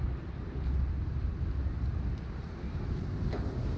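Wind buffeting the camera microphone: a steady, unevenly pulsing low rumble.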